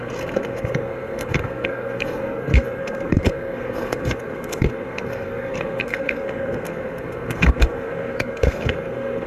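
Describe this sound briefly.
Small clicks and clinks of alligator clips, test leads and small hand tools being handled on a hard workbench, scattered irregularly over a steady background hum.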